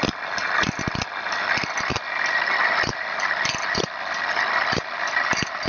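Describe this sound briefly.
Automatic band-saw blade sharpening machine running: its abrasive wheel grinds steadily against the teeth of a wide sawmill band-saw blade, over a string of repeated clicks from the feed mechanism as it advances the blade tooth by tooth.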